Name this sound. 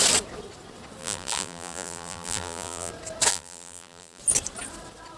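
rangoli powder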